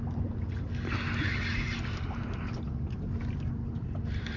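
Wind on the microphone and water noise around a small boat at sea, over a steady low hum that runs throughout.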